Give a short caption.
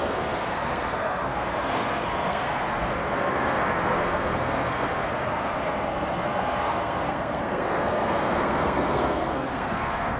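Motorway traffic.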